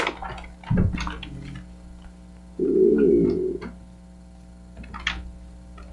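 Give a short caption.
Large paper plan sheets being handled and unrolled on a table.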